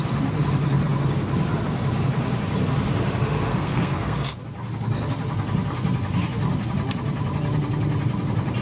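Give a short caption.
Motorcycle engine running steadily.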